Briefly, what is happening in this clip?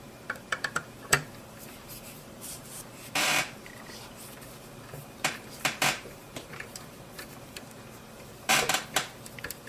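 Small Phillips screwdriver backing out the spring-loaded screws of a graphics card's GPU heatsink bracket.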